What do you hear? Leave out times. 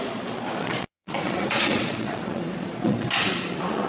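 Break-barrel air rifles firing.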